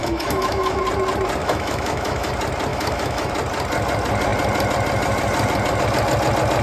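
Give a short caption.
Computerized sewing machine stitching a seam: after a few light clicks.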